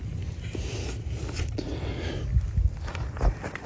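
Footsteps on wood-chip mulch, with a few short scrapes and knocks from handling, over a low rumble of wind on the microphone.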